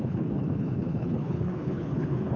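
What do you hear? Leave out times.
Motorcycle riding along at a steady speed, heard from the rider's seat: a steady engine and road drone mixed with heavy wind buffeting on the microphone.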